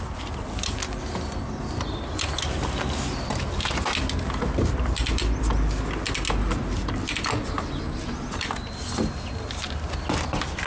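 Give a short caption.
Irregular sharp metallic clicks and clinks of a socket and torque wrench being worked on a car's front hub nut as it is tightened to torque, over a low steady background rumble.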